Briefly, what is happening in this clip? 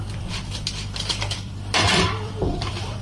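A utensil stirring and clinking against a stainless steel bowl, mixing powdered milk into liquid milk.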